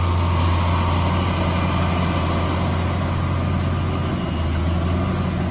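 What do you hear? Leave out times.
Crawler bulldozer's diesel engine running with a steady low drone as it pushes soil with its blade.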